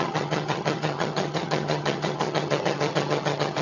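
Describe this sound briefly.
CNY E900 computerized embroidery machine stitching a design: the needle runs at a rapid, even rhythm over a steady motor hum.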